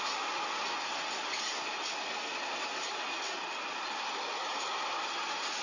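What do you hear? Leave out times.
Freight train of tarpaulin-covered wagons rolling past at speed, wheels clicking irregularly over the rail joints, with a steady high whine running over the rumble of the wagons.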